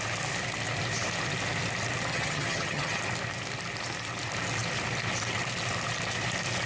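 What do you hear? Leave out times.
Chicken wings deep-frying in a pot of hot oil: a steady crackling sizzle.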